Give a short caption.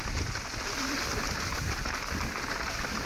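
Mountain bike ridden fast down a rough trail: tyres crunching over stones and the bike rattling, with wind rumbling on the microphone.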